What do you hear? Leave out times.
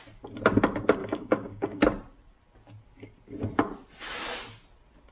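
Open Subaru 5-speed manual gearbox worked by hand.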